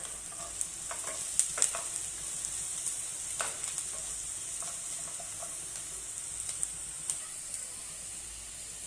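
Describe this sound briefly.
Chopped onions sizzling in hot oil in a nonstick kadhai, with a spatula scraping and knocking against the pan as they are stirred.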